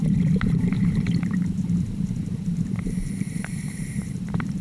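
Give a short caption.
Scuba diver breathing through a regulator underwater.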